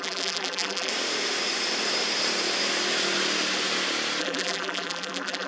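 Distant engine hum over a steady hiss. It swells a little about halfway through, then eases off.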